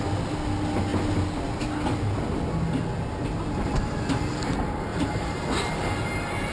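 Bobsled roller coaster car rolling along its track, heard from on board: a steady rumble with scattered clicks and rattles.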